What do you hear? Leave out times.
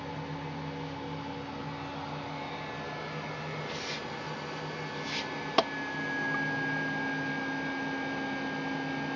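Steady electrical hum and whir of a homemade incubator's PC power supply and fan, with a thin high whine.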